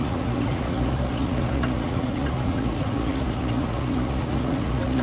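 Reef aquarium's water circulation: a steady low pump hum under pouring, trickling water.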